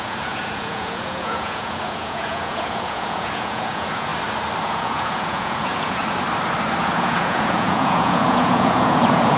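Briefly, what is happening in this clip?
Backyard ambience.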